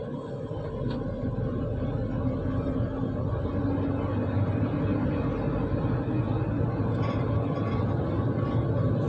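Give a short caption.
Loaded lorry's diesel engine running under way, heard from inside the cab with road rumble.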